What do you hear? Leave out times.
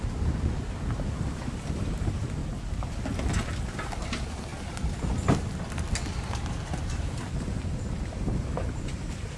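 Suzuki 4x4s crawling slowly down an overgrown dirt track.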